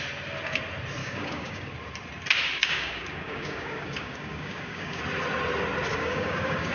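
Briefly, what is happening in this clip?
Cardboard cartons of large floor tiles being torn open and pulled apart by hand: rustling and ripping of the packaging, with sharp knocks and taps as box edges and tiles are handled.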